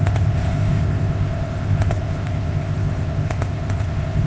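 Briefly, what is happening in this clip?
Steady low electrical hum with a faint high whine over it, and a scattered handful of faint computer mouse clicks.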